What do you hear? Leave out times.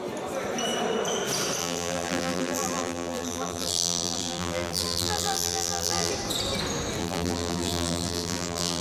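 Basketball game in an echoing sports hall: the ball bouncing on the court, with players' voices and shouts throughout.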